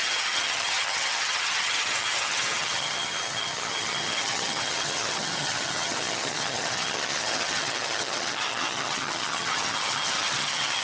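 Model trains running round a layout: a steady whirring rush of wheels on track and motors, with a thin high whine through it that fades for a few seconds mid-way and then returns.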